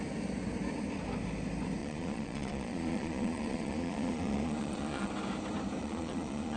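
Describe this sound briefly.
JCB backhoe loader's diesel engine working steadily, its pitch creeping up.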